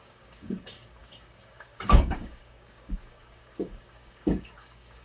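Refrigerator door swinging shut with a thud about two seconds in, with a few lighter knocks before and after it.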